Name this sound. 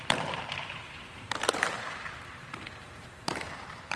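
baseball glove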